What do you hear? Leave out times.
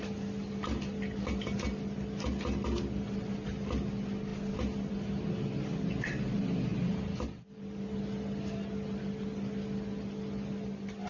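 Wire whisk beating egg and oil into mayonnaise in a glass bowl.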